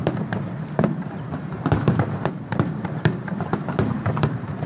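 Aerial firework shells bursting in quick succession: an irregular string of sharp bangs and pops, about three a second.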